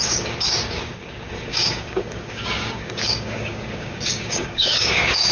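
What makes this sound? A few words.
animal chirp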